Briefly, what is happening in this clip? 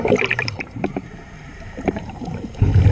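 A diver breathing underwater through a demand regulator: a short hiss on each breath in.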